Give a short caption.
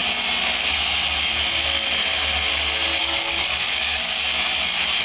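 Abrasive chop saw cutting through steel square tube and angle, its cut-off wheel grinding steadily with a high whine.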